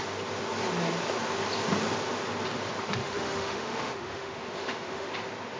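Courtroom room tone: a steady low electrical hum with a few faint scattered ticks and small handling noises.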